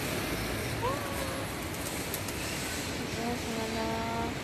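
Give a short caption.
Steady street ambience with a low traffic rumble.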